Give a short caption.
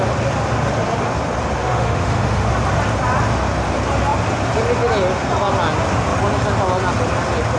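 Busy street ambience: a steady wash of road traffic with indistinct voices of people talking nearby.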